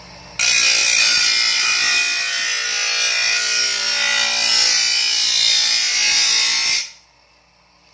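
Bench grinder wheel grinding the steel edge of a shovel blade to sharpen it, a harsh, even hiss that starts about half a second in and stops abruptly near the end.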